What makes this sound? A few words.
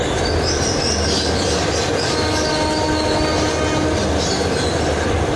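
horn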